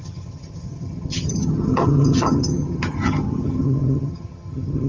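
A few light clinks and rattles of kitchenware being handled, mostly in the first half, over a steady low hum.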